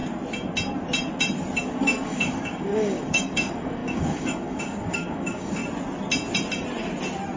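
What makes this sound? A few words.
hammer on metal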